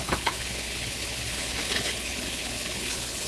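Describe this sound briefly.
Cubed raw beef sirloin sizzling steadily in hot avocado oil as it is scraped into the pot and stirred with a spatula, with scattered light knocks and scrapes of the knife and spatula against the pot.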